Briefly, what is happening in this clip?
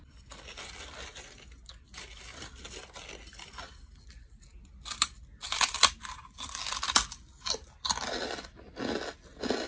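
Lumps of charcoal bitten and chewed: a rapid run of short, dry, brittle crunches.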